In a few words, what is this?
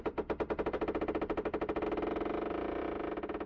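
spinnaker sheet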